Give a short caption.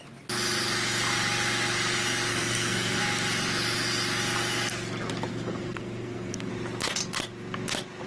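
Handheld electric heat gun running with a steady fan whir and hum, used to soften a thin pine strip for bending.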